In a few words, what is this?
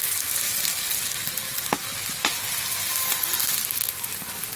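frying batter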